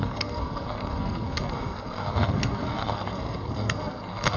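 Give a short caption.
Wind rushing over a handlebar-mounted GoPro Hero 2 on a moving bicycle, with road rumble and vibration from the tyres.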